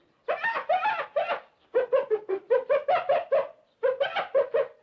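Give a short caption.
Spotted hyenas giggling: several quick runs of short, high-pitched yelping notes.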